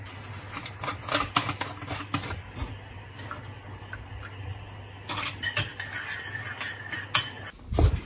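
A metal teaspoon clinks against a china mug as a tea bag is stirred and pressed. Milk is then poured in from a plastic bottle, and a sharp knock comes about seven seconds in. A few low thumps follow near the end, over a low steady hum that stops about eight seconds in.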